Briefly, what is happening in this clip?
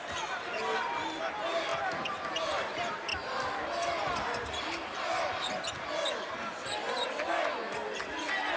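Game sound from a basketball court: a ball dribbling on the hardwood floor and sneakers squeaking, over a steady murmur of crowd voices in a large arena.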